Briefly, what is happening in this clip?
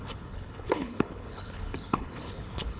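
Tennis ball struck by racket and bouncing on a hard court.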